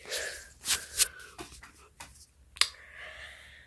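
Handling noise from a phone camera being moved and gripped: soft rubbing and rustling, with a few short, sharp clicks, the loudest about a second in.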